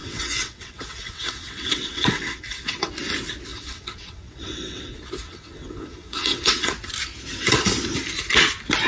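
A small cosmetic's cardboard box and inner packaging being handled and opened: soft rustling, then sharp crackles and clicks through the last three seconds, the loudest one near the end.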